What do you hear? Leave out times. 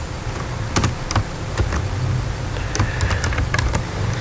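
Computer keyboard typing: sparse, faint keystrokes.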